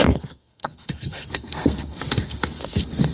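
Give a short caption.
Handling noise from the recording phone: rustling and scraping against fabric or a hand, with a few sharp knocks.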